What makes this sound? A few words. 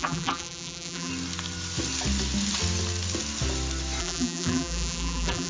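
frying food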